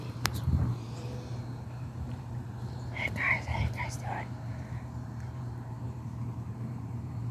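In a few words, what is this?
whisper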